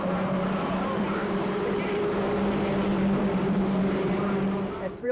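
A pack of four-cylinder mini stock race cars running around a paved oval short track, a steady engine drone holding one pitch, which cuts off suddenly about five seconds in.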